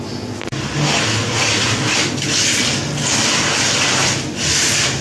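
A bare hand mixing coarsely ground pickle spices into mustard oil in a plastic bowl: a wet, gritty swishing in repeated irregular strokes. A single sharp click comes just before the mixing starts.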